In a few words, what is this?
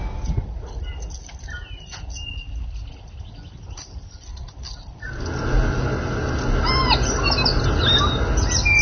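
bird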